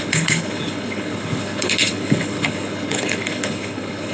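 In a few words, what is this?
clicks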